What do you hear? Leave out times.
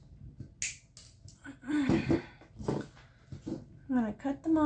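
Wire cutters snipping off the loose ends of sterling silver wrapping wire: several sharp clicks.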